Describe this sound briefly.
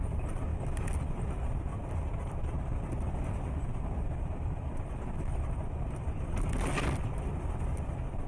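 Steady rumble of a vehicle driving on the road, heard from inside the cabin, mostly low road and engine noise. A few short knocks break through.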